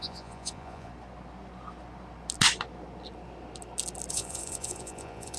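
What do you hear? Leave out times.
Steel knife blade scraping and prying at the edge of an AMD FX-9590 processor's heat spreader, in short scratchy bursts.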